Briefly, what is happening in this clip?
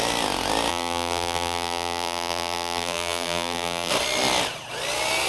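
Corded hammer drill with a masonry bit boring a pilot hole into a concrete floor for a Tapcon screw.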